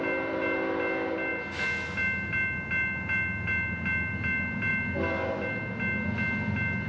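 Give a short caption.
BNSF freight diesel locomotive horn sounding several long blasts for the grade crossing as the train approaches, over the rapid ringing of the crossing bells.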